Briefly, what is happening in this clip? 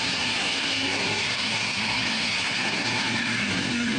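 A 2004 Yamaha YZF-R6's inline-four engine running at freeway speed under heavy wind and road rush.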